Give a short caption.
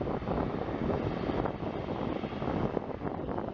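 Airbus A330-200's twin Rolls-Royce Trent 772B turbofans running at low taxi power as the airliner rolls slowly and turns to line up on the runway, a steady rough rumble.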